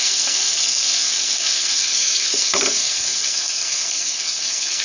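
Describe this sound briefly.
Batter-coated chicken deep-frying in hot oil, a steady sizzle, with four sharp clicks of metal tongs knocking the pan as the pieces are lifted out.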